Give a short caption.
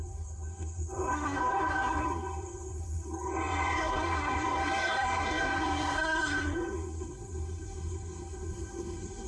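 KJRY GP20 diesel locomotives sounding their multi-chime air horn for a grade crossing.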